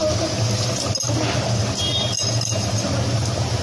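Dry whole black urad lentils poured into an aluminium pressure cooker, the hard grains rattling and clinking against the pot and ladle, with a few sharper clinks about a second in and again past the two-second mark.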